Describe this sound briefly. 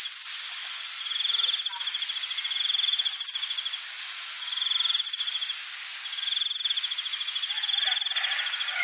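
Insects chirping in a steady, regular pattern.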